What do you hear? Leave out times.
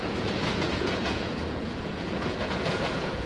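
Freight train tank cars and boxcars rolling past on the rails, their wheels clacking over the rail joints.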